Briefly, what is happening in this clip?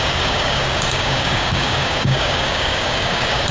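Computer mouse clicking.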